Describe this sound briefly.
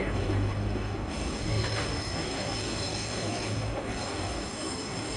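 167 series electric multiple-unit train rolling slowly on a curve.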